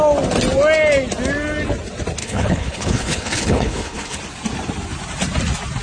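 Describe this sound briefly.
Storm wind and rain blowing over a phone's microphone, with irregular buffeting knocks.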